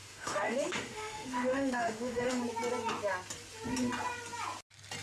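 A metal spatula stirring and scraping leftover rice around a steel kadhai as it fries and sizzles on a gas stove. The sound cuts out briefly near the end.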